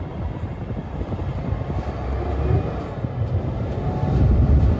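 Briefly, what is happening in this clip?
Sugarcane-train diesel locomotive Tully-3 running slowly past close by with its cane bins: a steady, heavy engine rumble mixed with rolling wheel and wagon noise.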